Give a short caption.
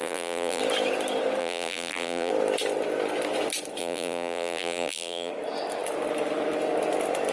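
A man blowing on a small wood cooking fire to get it going, with twig snaps and fire crackles in short sharp clicks.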